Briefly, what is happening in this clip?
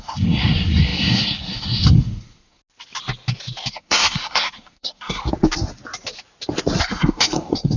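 A man breathing heavily into a headset microphone.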